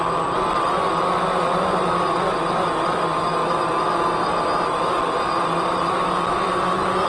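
DJI Phantom quadcopter's electric motors and propellers heard close up from the onboard camera: a loud, steady buzzing whine whose pitch wavers slightly as the motors hold the craft aloft.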